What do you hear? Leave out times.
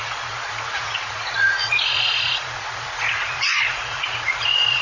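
Wild birds calling.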